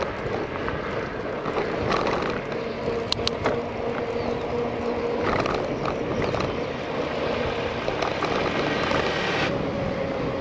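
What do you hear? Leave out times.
Steady rushing wind and road noise from riding a bicycle on an asphalt road, with a few short knocks.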